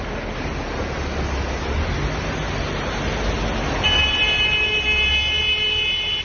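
Steady rushing noise of a flooded street, with water running and cars moving through it, and a car horn sounding for about two seconds a little past the middle.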